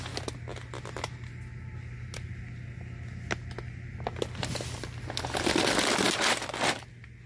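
Crinkling and rustling of a large plastic dog food bag being handled, with scattered sharp clicks and loudest about five and a half to six and a half seconds in, over a steady low hum.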